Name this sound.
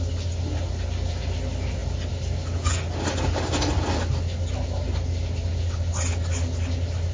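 rubbing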